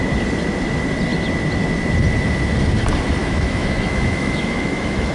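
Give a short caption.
Freight train's wagons rolling slowly away on the rails.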